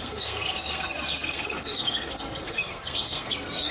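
Several birds singing at once: a dense chorus of short chirps and quick whistled sweeps, overlapping all through, with a buzzy trill running for about a second early on.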